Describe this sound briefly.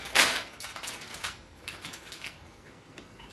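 Household items being handled, with light rustles and clicks.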